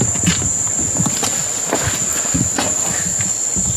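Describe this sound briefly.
Crickets chirping in a steady high trill.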